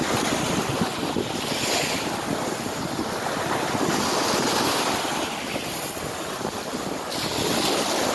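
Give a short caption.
Small waves breaking and washing up on a pebble beach.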